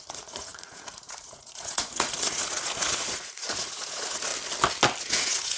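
Plastic shrink-wrap being peeled and torn off a DVD case, crinkling irregularly, with sharper crackles from about one and a half seconds in.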